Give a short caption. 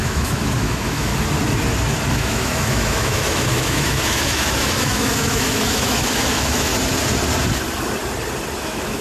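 Street traffic: a steady low rumble of road noise.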